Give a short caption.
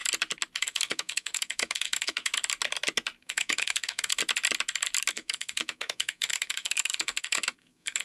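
Fast two-handed typing on a mechanical keyboard with Kailh BOX Summer clicky switches, GMK ABS keycaps, an FR4 plate and an aluminium case.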